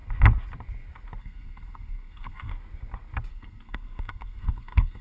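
Muffled low rumble and wind buffeting on a helmet-mounted action camera in its sealed case as it moves slowly over rough ground. Irregular knocks and rattles come throughout, the loudest about half a second in and again near the end.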